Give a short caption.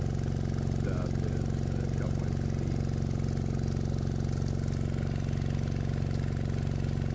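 A small gasoline engine driving a water pump runs steadily at a constant speed, with water rushing and splashing through the highbanker sluice that the pump feeds.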